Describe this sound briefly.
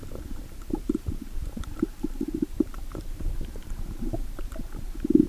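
Muffled underwater water noise picked up by a camera held below the surface, low and uneven with irregular louder surges and scattered small clicks.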